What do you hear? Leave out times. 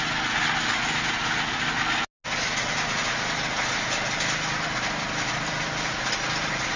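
Small single-cylinder engine running steadily at an even speed, driving the water pump of a water-well drilling rig.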